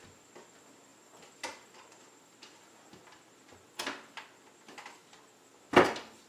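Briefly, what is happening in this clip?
Irregular knocks and bumps of a glass window pane being pushed by hand and seated into its frame.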